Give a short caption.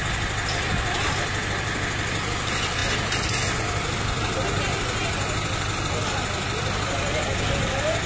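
A mobile crane's engine running steadily as a low, even hum.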